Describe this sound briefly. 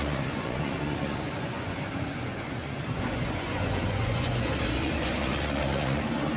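Vehicle engine and heavy-traffic rumble heard from inside the cab of a vehicle creeping along in a traffic jam. It is a steady low drone whose engine note shifts now and then.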